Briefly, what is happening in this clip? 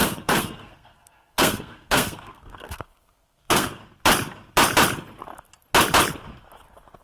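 Rifle shots fired in quick pairs, about a dozen sharp cracks in six close groups, with short pauses between the groups.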